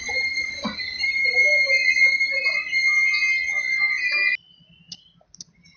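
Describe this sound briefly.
LHB passenger coaches rolling slowly past with a steady, high-pitched metallic squeal, typical of disc brakes as the train slows, and a few scattered clicks from the wheels.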